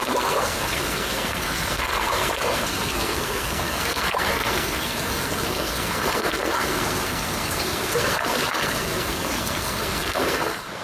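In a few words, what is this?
creek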